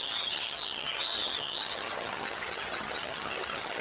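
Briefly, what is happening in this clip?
Small birds calling over a steady outdoor hiss.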